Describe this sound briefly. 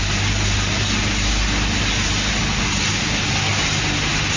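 Packaging-line machinery running steadily, including a fast-back conveyor carrying nuts. A low hum sits under a broad hiss.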